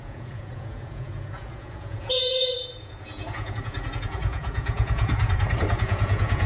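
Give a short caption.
Street traffic with a steady low engine hum.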